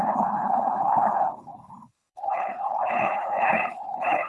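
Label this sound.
breathing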